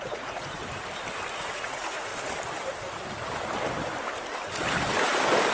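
Small waves washing against the beach and shoreline rocks, with wind buffeting the microphone; the wash swells louder about four and a half seconds in.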